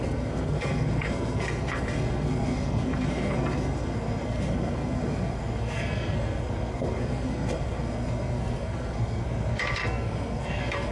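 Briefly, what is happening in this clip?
Gloved hands screwing an oxygen sensor into the exhaust pipe by hand under a car: scattered light clicks and rubbing of glove and metal, over a steady low hum.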